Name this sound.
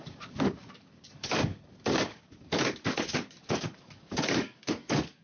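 balloon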